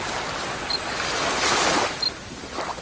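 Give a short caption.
Small sea waves washing onto a sandy shore.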